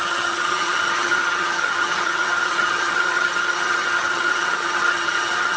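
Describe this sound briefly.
Electric heat gun set to 3, blowing steadily as it heats the plastic intake mesh to soften it. Its fan gives a steady hum and whine over the rush of hot air.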